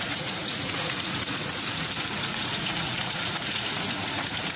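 Chopped onion frying in a pan, a steady sizzle with fine crackling.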